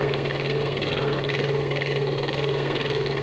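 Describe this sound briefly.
Housnat candy floss maker running: its motor and spinning head give a steady hum with a faint regular pulse, as the heated head spins melted sugar into floss.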